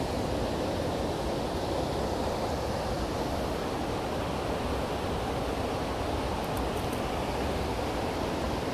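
Steady rush of water pouring over a river spillway.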